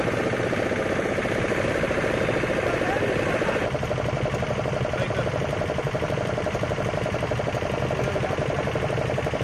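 A motor running loudly and steadily with a fast, even pulsing, its tone changing abruptly about three seconds in.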